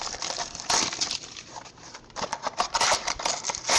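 Trading-card mini box being torn open by hand: irregular crackling and crinkling of cardboard and wrapping, loudest about a second in and again near the end.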